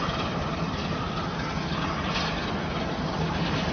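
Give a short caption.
Inland motor cargo barge's diesel engine running steadily as it passes, a continuous low drone with a fainter higher hum above it.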